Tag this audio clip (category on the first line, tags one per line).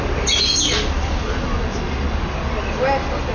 Sound effects > Human sounds and actions
ambience
background
foley
mallorca
town